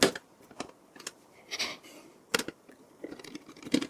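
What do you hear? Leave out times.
Screwdriver undoing the CPU heatsink screws in a small desktop PC: an irregular run of light clicks and short scrapes as the tip works the screws.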